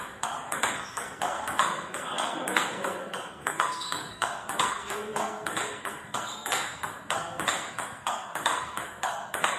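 Table tennis multiball drill: ping-pong balls clicking off rubber paddles and bouncing on the table in a quick, even stream of several sharp ticks a second.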